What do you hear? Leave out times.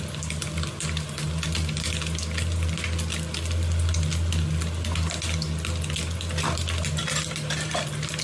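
Small whole fish frying in hot oil in a pan, the oil sizzling and crackling without a break over a steady low hum.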